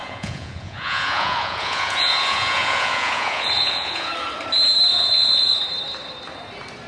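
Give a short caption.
Volleyball players and spectators in a gym shouting and cheering over one another, with sharp smacks of the ball being hit.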